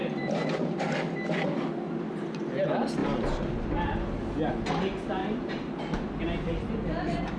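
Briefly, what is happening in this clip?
Professional kitchen during service: sharp metal clatter from stainless-steel drawers, containers and utensils, over a steady extraction hum, with voices in the background.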